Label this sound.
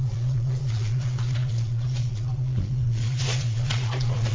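dog paws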